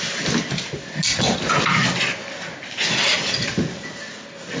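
Two sharp knocks a little over a second in, followed by light clatter and a few smaller knocks, typical of things being handled and set down in a small room.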